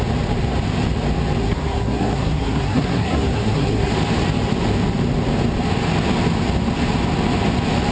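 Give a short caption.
Steady rush of airflow over a glider in flight, heard from inside the cockpit, with no engine.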